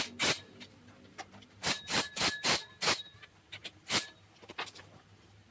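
Cordless impact wrench hammering in short trigger bursts on a motorbike's clutch centre nut, tightening it: three quick bursts, then five more in a row, then one or two fainter ones.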